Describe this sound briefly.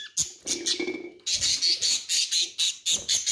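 Budgerigars chirping.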